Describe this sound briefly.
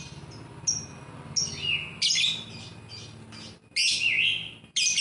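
Lovebird chirping.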